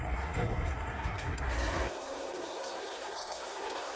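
Hand-lever potato fry cutter being worked, its metal mechanism squeaking, over a low street rumble that cuts off abruptly about two seconds in.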